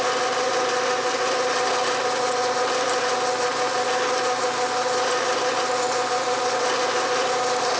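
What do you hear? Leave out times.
Bridgeport milling machine running, a steady machine hum with a few constant tones, as a 5/16-inch stubby drill bit bores through a metal bar.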